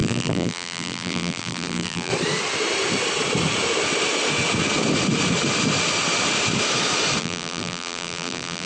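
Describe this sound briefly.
Pressure washer running, its lance jetting water into a bucket of potatoes to scour the skins off.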